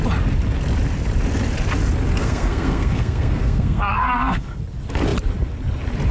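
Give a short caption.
Wind buffeting a helmet-mounted GoPro inside its windscreen while riding a mountain bike fast down a dirt trail: a steady low rumble with a few sharp knocks.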